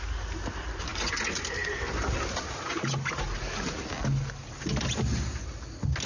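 An old wooden door being handled, pulled open and stepped through: a few dull knocks and thuds over a low rumble.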